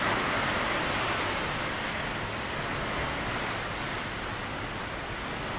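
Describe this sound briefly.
Sea surf washing onto a rocky shore.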